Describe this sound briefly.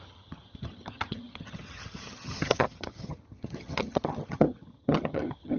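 Handling noise: irregular knocks and taps with a stretch of rustling, as the nightlight and its packaging are moved about on a wooden floor. The sharpest knocks fall in the latter half.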